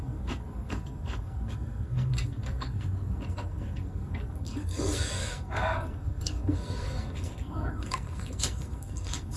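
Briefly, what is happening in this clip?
Close-miked chewing of a mouthful of pork curry and rice, with many small wet mouth clicks and smacks scattered throughout over a steady low hum.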